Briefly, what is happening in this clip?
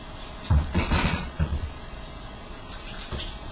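A few scattered knocks and thumps, about four clusters, from a Pembroke Welsh Corgi moving in and out of a plastic dog crate and bumping it and its wire door.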